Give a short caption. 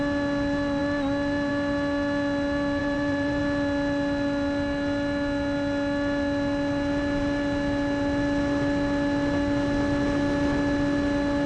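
Model airplane's motor and propeller in flight, heard close up from a camera under the wing: a steady droning note with wind rush.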